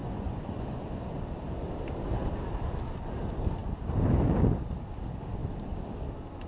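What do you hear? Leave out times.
Airflow buffeting the microphone of a boom-mounted action camera on a hang glider in gliding descent: a steady rumble.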